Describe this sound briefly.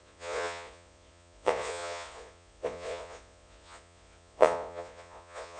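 Hard objects clanking and clattering in irregular loud strikes, each with a short rattle after it, over a steady low hum.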